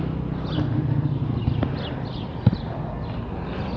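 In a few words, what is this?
vehicle engine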